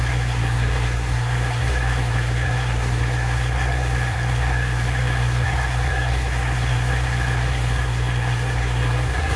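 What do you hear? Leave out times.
Yamaha XJR1300 air-cooled inline-four idling steadily, being run to use up the fuel left in its carburettors.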